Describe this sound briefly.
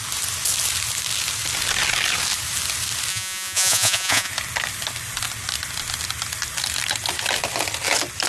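A kitchen knife blade cutting down into a whole kiwi fruit through its fuzzy skin.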